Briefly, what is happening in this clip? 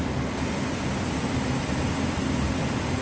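Airbus A380's four jet engines heard from far below as the airliner passes high overhead: steady, unbroken jet noise with most of its weight low down.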